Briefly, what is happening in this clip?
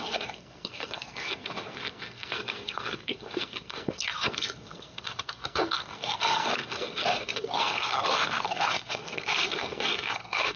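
Close-miked chewing of powdery refrozen ice: a dense run of crisp crunches, one after another.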